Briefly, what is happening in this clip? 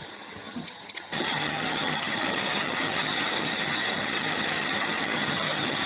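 Forest ambience with a steady insect drone, with light rustling and clicks as a nylon backpack is handled.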